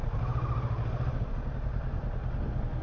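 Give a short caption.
Kawasaki Versys 650 parallel-twin engine running steadily at low speed in traffic, with road and wind noise on the bike-mounted microphone.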